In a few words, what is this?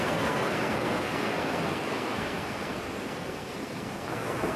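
ocean waves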